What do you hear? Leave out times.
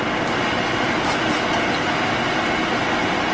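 Whole fennel and nigella seeds sizzling steadily in hot oil in a nonstick frying pan.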